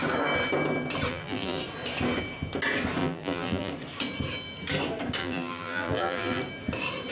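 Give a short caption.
Steel spoon stirring motichur boondi in sugar syrup in a wide metal pan, scraping and clinking against the pan's sides and bottom.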